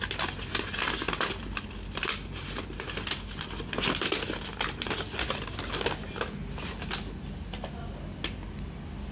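A large folded paper leaflet being unfolded and handled, crinkling and rustling in irregular bursts, loudest about halfway through.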